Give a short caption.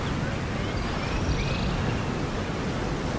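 Ocean surf.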